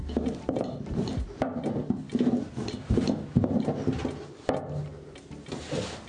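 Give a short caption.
A rolling pin rolled back and forth over a thin sheet of gözleme dough wound around it on a tabletop.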